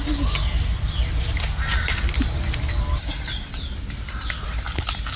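Birds chirping and calling over a low steady rumble, with a few sharp clicks scattered through, the strongest about two seconds in.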